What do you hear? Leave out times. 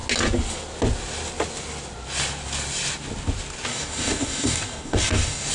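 Handling sounds: a few sharp knocks.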